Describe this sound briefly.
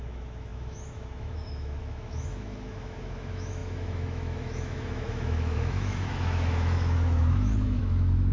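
A small hatchback car driving slowly along a dirt track toward the listener.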